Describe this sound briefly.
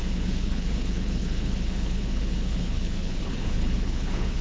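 Automated car wash heard from inside the car's cabin: water spraying and streaming over the windshield and body as a steady hiss over a low machinery rumble.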